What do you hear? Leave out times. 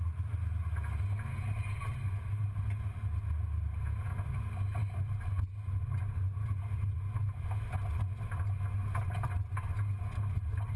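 1994 Ford Bronco's V8 and drivetrain running at low speed off-road, heard from under the chassis as a steady low rumble with occasional light clicks and rattles.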